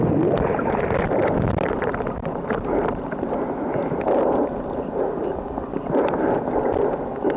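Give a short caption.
Muffled underwater gurgling and sloshing, heard through a submerged camera housing, with irregular sharp clicks and knocks.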